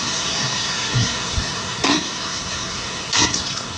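A few knocks over a steady hiss, with two sharper ones about two seconds in and just after three seconds: blows on a burnt-out, rusted microwave being beaten apart.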